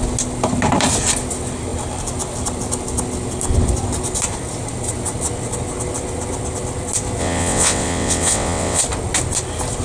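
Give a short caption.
Scattered sharp clicks and light taps of small hobby tools and plastic model-kit parts being handled, over a faint steady hum.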